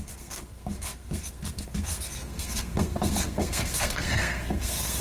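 Red dry-erase marker rubbing and squeaking across a whiteboard as a word is written in a run of short strokes, with a few brief squeaks about three seconds in.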